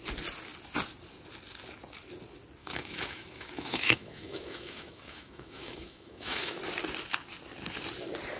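Dry forest-floor vegetation rustling and crackling in irregular bursts, with a few short, sharp snaps, as someone moves through it while gathering mushrooms.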